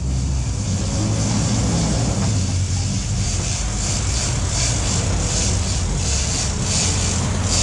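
Sportfishing boat's inboard engines running steadily with a deep hum, with water rushing and splashing around the stern.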